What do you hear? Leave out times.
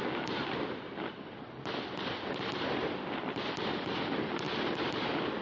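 Fireworks display going off in a rapid, continuous barrage of bangs and crackles.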